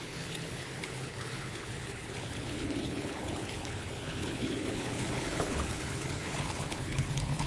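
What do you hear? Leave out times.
TT-scale model trains running on the layout: small metal wheels clicking and rattling over rail joints and points in a dense patter, over a low steady hum.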